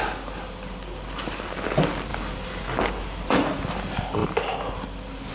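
A breath out trails off at the start, then three short sharp cracks about one and a half to three seconds in as hands press down on the upper back: joint pops from a manual thoracic spine adjustment.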